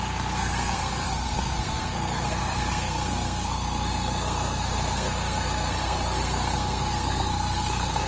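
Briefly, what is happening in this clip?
Pressure washer running steadily while a turbo tip on an extension wand sprays water at aluminum siding to strip chipped paint.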